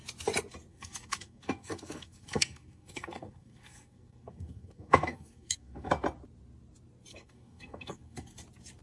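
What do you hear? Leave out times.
Glass food-storage containers and their lids being handled, set down and stacked, making many sharp clicks and knocks.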